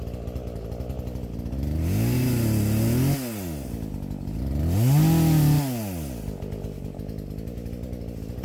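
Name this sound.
chainsaw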